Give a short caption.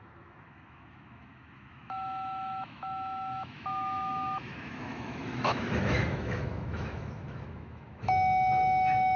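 Railroad radio DTMF tones: three short two-tone touch-tone beeps, as used to dial up the dispatcher.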